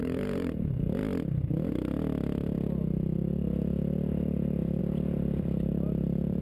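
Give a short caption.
KTM 350 SX-F four-stroke single-cylinder dirt bike engine being ridden hard around a motocross track, held on the throttle with a steady pitch.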